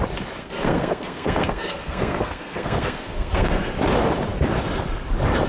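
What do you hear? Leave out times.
Irregular crunching footsteps, with skis and poles, through deep fresh snow, along with the rustle of clothing and gear.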